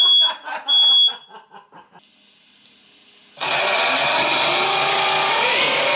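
A smoke alarm beeps in quick succession over a man's laughter, then a short lull. About three and a half seconds in comes a loud, steady rushing whine from a toy jet engine spun by a 50,000 rpm electric motor, its pitch wavering slightly.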